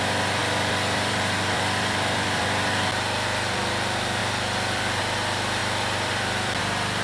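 Small petrol engine running steadily, as of the power unit driving a hydraulic rescue cutter-spreader being used to cut through iron fence bars. Its note shifts slightly twice.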